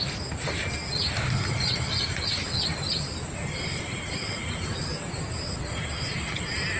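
Rural outdoor ambience: a steady high insect drone with a short high chirp repeating two to three times a second, and a few bird calls, a warbling trill among them near the end.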